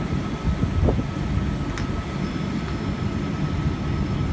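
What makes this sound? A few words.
train air release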